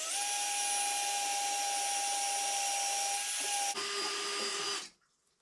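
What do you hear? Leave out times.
Power drill drilling mounting holes for a chainsaw holder on a snowmobile.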